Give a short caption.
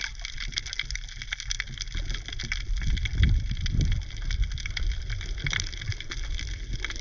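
Underwater sound picked up by an action camera on a diver.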